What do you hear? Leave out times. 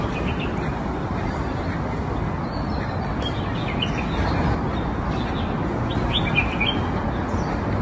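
Small birds chirping in short, scattered calls.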